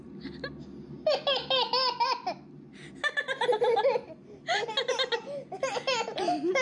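A young child laughing in repeated high-pitched bursts and giggles, starting about a second in, over a steady low hum.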